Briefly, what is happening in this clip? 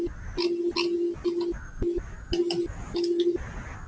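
A faint, steady low tone keeps cutting in and out irregularly, with soft clicks between.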